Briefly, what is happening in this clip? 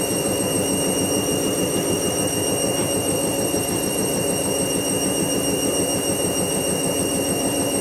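Hotpoint First Edition HV5L125 washing machine motor running, a steady high whine over a lower drone.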